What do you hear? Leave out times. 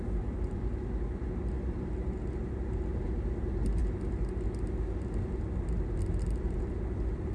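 Steady low rumble of a car driving at road speed, heard from inside the cabin: tyre and road noise with the engine's drone underneath.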